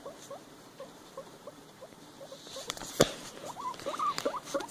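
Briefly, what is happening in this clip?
Guinea pig making many short, soft, rising squeaks while it eats shredded vegetables, with small clicks of chewing and rummaging.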